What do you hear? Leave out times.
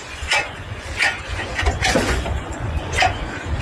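Hand caulking gun clicking as its trigger is squeezed again and again to push out a bead of silicone.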